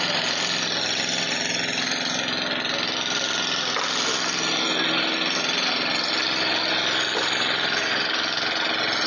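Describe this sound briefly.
Construction machinery engine running steadily at an unchanging pitch, under a loud constant rushing noise.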